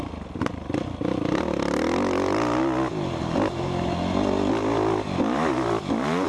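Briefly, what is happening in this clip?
Yamaha racing quad's engine heard on board at speed, its revs climbing and falling again and again as the quad accelerates and slows around the track, with rattles and knocks throughout.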